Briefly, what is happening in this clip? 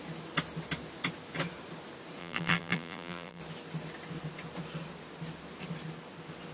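Scattered light clicks and taps of small wooden pieces and tools being handled against a model ship's wooden hull frames.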